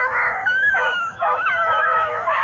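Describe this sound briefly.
A pack of young beagles giving tongue while running a rabbit.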